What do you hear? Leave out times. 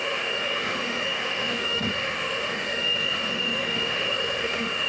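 Electric hand mixer running at its lowest speed, its beaters churning chapati dough in a glass bowl, with a steady high motor whine.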